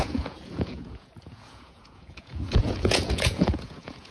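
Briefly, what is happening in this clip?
Footsteps and the rustle and knock of kit against a phone carried in a mesh MOLLE pouch, as the wearer moves. The noise comes in two spells of irregular bumps and rubbing, with a short lull between them.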